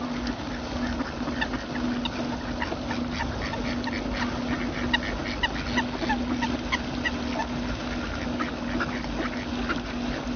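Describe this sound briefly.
A crowded flock of mallards quacking as it feeds, over a steady low hum.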